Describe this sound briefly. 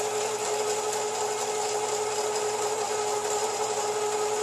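Motorized line-spooling machine running at a constant speed with a steady hum, winding 130 lb hollow-core braid from a bulk spool onto an Avet LX Raptor reel.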